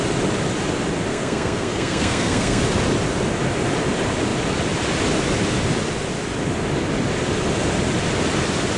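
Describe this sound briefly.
Sea waves breaking and washing up on a beach.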